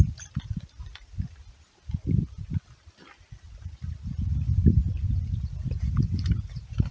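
Wind buffeting the microphone in gusts, a low rumble that comes and goes and is heaviest in the second half.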